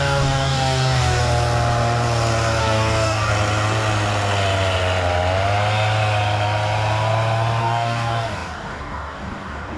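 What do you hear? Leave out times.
A small engine revving up and running hard, its pitch stepping down a couple of times.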